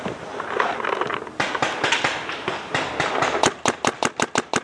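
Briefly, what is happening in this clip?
Paintball markers firing.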